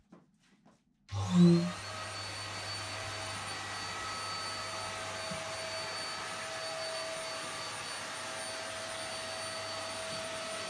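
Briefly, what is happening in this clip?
Electric air pump inflating an inflatable PVC boat.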